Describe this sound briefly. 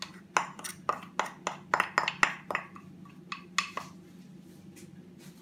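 Wooden spoon tapping and scraping against a ceramic bowl as chopped herbs are knocked out of it.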